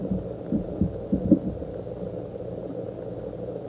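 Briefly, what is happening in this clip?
Bare footsteps on a wooden floor.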